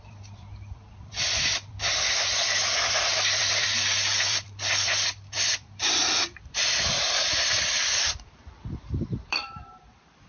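Aerosol can of Gumout Jet Spray carburetor cleaner hissing onto a lawn mower engine's carburetor linkage in a series of sprays: one long and several short, with brief breaks, over about seven seconds. A few light knocks follow near the end.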